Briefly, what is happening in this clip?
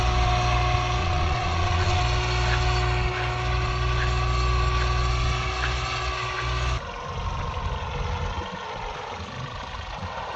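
Kubota 21 hp mini tractor's diesel engine running steadily while it pulls a seed drill through tilled soil.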